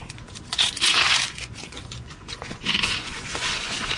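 A person biting into and chewing a slice of cream cheese toast close to the microphone, crunching; the loudest bite comes about a second in, with another run of crunchy chewing near three seconds.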